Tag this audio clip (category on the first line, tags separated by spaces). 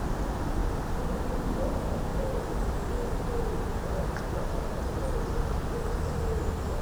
Soundscapes > Nature
alice-holt-forest artistic-intervention data-to-sound Dendrophone modified-soundscape natural-soundscape nature raspberry-pi sound-installation soundscape weather-data